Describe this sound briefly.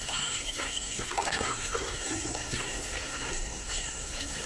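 Light water trickling and small splashes as a frog lure is twitched across the swamp surface on a bamboo pole's line, with a few sharp ticks now and then.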